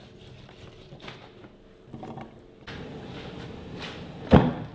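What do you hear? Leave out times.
Kitchen knife chopping potato on a wooden cutting board.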